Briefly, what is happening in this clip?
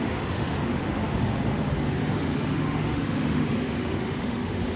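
Steady road-traffic noise.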